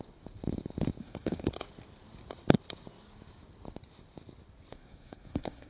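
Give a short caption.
A bicycle-mounted camera rattling on the ride: irregular clicks and knocks over a faint steady hiss.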